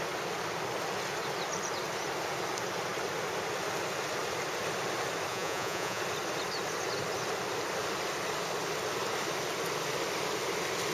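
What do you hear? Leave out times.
Steady rush of churning river rapids, an even hiss of fast whitewater around a kayak.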